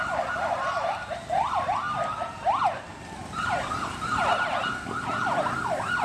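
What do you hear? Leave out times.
Police vehicle sirens: a single rising wail.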